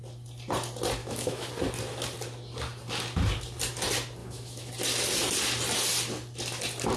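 Wrapping paper rustling and tearing as a present is unwrapped: irregular crackling and crinkling, loudest a little past the middle.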